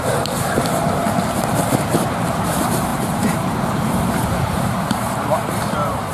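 Outdoor field background of distant, indistinct voices over a steady noise, with two sharp slaps, one about half a second in and one near the end.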